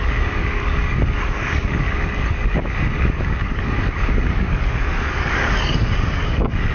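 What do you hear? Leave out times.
Steady wind rumble on the microphone and road noise from riding along a street, with a few vehicles passing now and then.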